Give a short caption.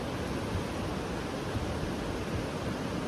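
Steady rush of fast river water running over rocks in shallow rapids.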